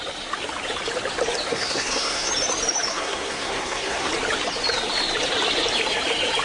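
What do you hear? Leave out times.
Water trickling steadily. Small birds chirp now and then.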